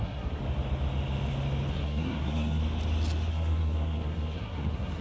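Steady low drone of heavy truck engines running in the distance, with a few steady low hums layered in it.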